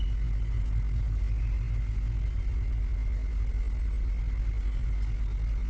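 Steady low rumble, with a faint high tone above it.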